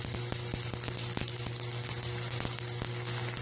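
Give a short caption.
Stick-welding arc from a Montgomery Ward Powercraft welder burning a 7014 rod: a continuous crackling sizzle over a steady hum.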